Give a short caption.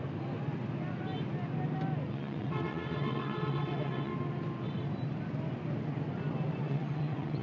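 Dense motorbike traffic: the steady hum of many small engines, with horns tooting again and again.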